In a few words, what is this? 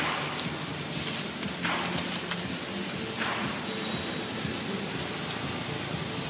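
leaf rustling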